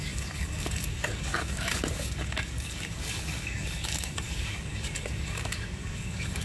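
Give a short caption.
Leaves rustling and crisp snaps as bok choy is cut from its pots with a knife, over a steady low outdoor rumble.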